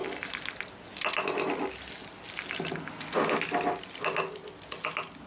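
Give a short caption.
Chopsticks mixing jjajang ramen noodles in a ceramic bowl. The sound comes in short bouts of clicking and scraping against the bowl, with a pause between each bout.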